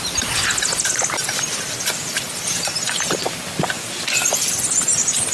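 Garden rake scratching through wood-chip mulch in faint, irregular strokes, with one sharper scrape about four seconds in.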